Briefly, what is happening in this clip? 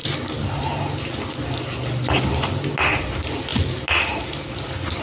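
Stone pestle grinding and scraping wet chilli paste in a stone mortar (ulekan and cobek), with a steady run of small clicks and several sharp stone-on-stone clacks.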